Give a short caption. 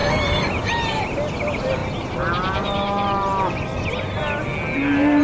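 Farmyard ambience: small birds chirp throughout while livestock call over them.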